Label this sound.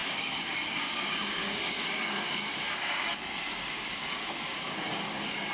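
band saw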